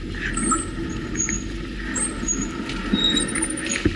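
City street traffic with a steady low rumble of road noise, broken by several brief high-pitched squeals.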